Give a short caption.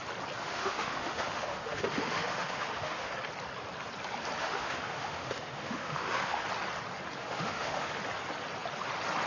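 Small ocean waves breaking and washing up a sandy beach.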